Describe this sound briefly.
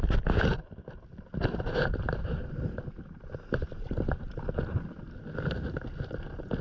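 Stand-up paddle strokes on an inflatable paddleboard.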